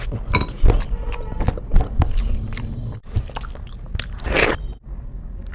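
Close-miked eating of biryani by hand: chewing and crunching mouthfuls with sharp smacks and clicks of biting, the loudest strokes about a half and one and a half seconds in.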